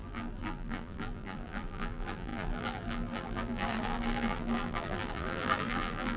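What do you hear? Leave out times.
A wheeled trolley rolling across a shop floor.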